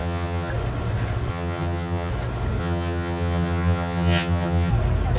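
Steady low rumble of street background noise, with a few short clicks near the end.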